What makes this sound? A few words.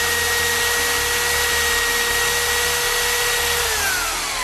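hammer drill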